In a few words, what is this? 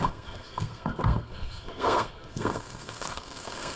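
shrink wrap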